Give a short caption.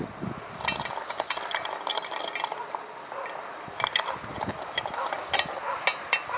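Homemade nail-spiked lawn roller aerator rolling over bare soil: an irregular run of sharp clicks and clinks from the spikes and the iron frame.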